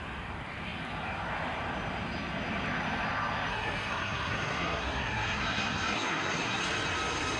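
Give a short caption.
Boeing 757-200 jet engines on final approach.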